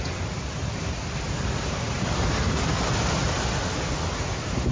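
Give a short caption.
Hurricane wind blowing hard on the microphone in gusts.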